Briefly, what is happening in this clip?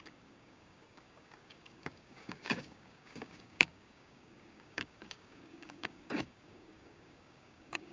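Gorilla duct tape being pulled off the roll and wrapped around two black polyethylene hoses: scattered short rips and crinkles with small handling clicks.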